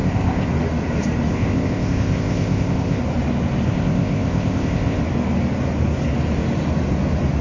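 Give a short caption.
A steady low engine drone with several even hum tones, unchanging throughout.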